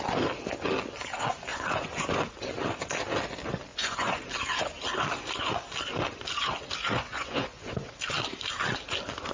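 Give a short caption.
Close-miked crunching and chewing of hard, frost-covered pink freezer ice, bitten off in chunks.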